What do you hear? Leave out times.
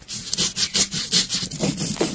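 Stone roller rubbed back and forth over a flat grinding stone (sil batta), crushing a wet spice paste: rapid rhythmic scraping in two spells.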